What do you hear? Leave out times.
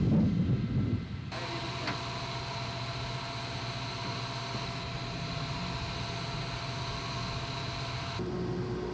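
Field generators for the drone ground control shelters running with a steady machine hum and whine.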